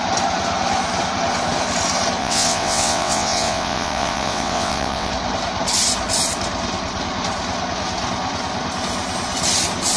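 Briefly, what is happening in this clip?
Small single-cylinder diesel engine driving a QMY4-45 egg-laying brick machine, running steadily. Several brief scraping noises come and go over it, as brick mix is shovelled.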